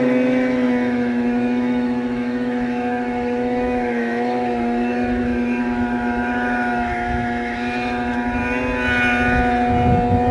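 Snowmobile engine held at high revs as the sled climbs a steep snow slope: one steady drone with little change in pitch. The engine note stops near the end, giving way to rough rumbling noise and clicks.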